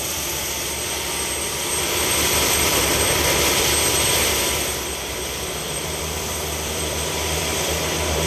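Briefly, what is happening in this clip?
Piasecki X-49A compound helicopter in flight: steady rotor and engine noise with a droning hum.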